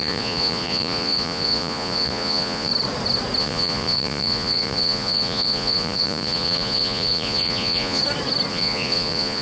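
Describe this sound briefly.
Honeybees humming faintly in a hive.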